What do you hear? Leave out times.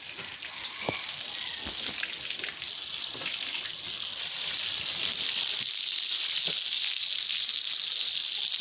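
Water spraying hard from a garden hose, thumb-pinched at the nozzle, hissing onto a cow's wet hide and splashing on the ground.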